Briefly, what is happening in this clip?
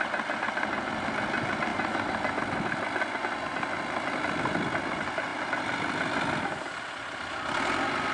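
Cat D3K2 crawler bulldozer's four-cylinder diesel engine running under load as the dozer pushes soil, its sound rising and falling with the work.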